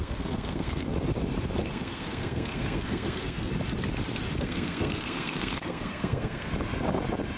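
Strong wind buffeting the microphone in a dense low rumble, over the hiss of an outdoor shower spraying water, which drops away about six seconds in.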